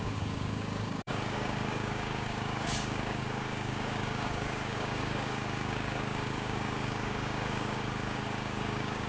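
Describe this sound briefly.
Fire engine engines running steadily, a low hum with several held tones.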